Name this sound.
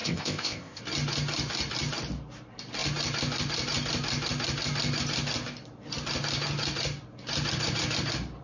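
sewing machine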